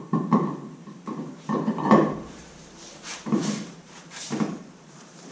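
An ATV wheel being fitted back onto its hub over a freshly mounted wheel spacer: a series of knocks and clunks of the rim against the hub and studs as it is worked into place, with the tyre scraping. One cluster of knocks comes in the first two seconds and another a little after the midpoint.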